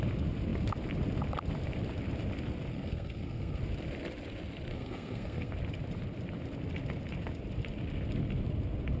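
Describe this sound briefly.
Riding noise from a mountain bike on a gravel road, picked up by an action camera: a loud, steady rumble of wind on the microphone mixed with tyres rolling over gravel and the bike rattling. A few sharp clicks stand out.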